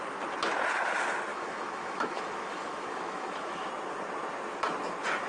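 Sharp clicks and snaps as the clips of an LED LCD TV panel's metal bezel frame are pried loose by hand: a quick cluster in the first second or so, one about two seconds in, and two more near five seconds. A steady hiss runs underneath.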